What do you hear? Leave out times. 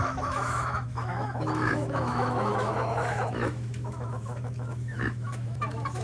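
A flock of chickens clucking and chattering over a low, steady hum.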